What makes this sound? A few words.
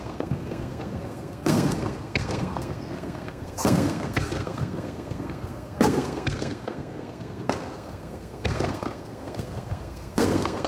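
fireworks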